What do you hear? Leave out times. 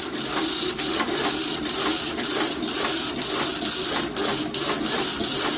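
Fully automatic agarbatti (incense stick) making machine running, its mechanism clacking in a fast, even rhythm over a steady hum as it turns out finished sticks.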